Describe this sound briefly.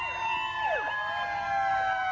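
Several emergency-vehicle sirens sounding together from an approaching parade of fire and police vehicles.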